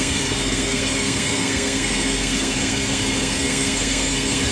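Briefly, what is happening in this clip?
Countertop blender motor running at high speed, puréeing a chunky tomato, onion and cashew sauce, with a steady whirring hum.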